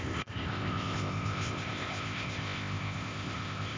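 Steady low machine hum with busy street noise over it. It cuts out sharply for a moment about half a second in, then carries on unchanged.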